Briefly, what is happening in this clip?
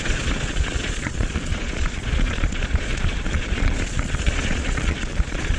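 Mountain bike ridden fast down a dirt singletrack. Wind buffets the mounted camera's microphone in a constant low rumble, over tyres crackling across dirt and roots and many small rattles from the bike.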